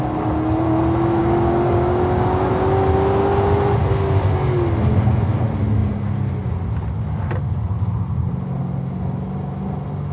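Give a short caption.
2011 Corvette Z06's 7.0-litre LS7 V8 running hard at track speed.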